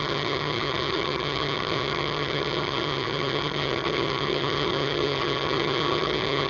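Vertical wind tunnel's airflow: a steady, even rushing noise that does not change.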